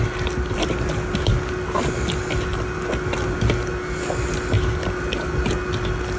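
Bread dough being kneaded by hand in a bowl: faint soft squishing, with scattered light ticks and taps, over a faint steady hum.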